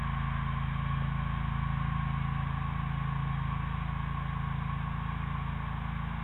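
A steady low hum with faint hiss, unchanging throughout.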